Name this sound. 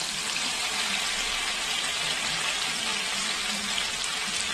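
frying chicken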